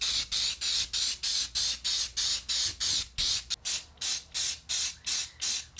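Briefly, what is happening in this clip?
Aerosol can of high-heat ceramic-coating spray paint hissing.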